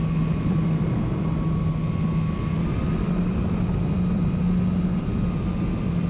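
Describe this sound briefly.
Electric motor and propeller of a radio-controlled model plane heard from its onboard camera, running steadily under wind rush.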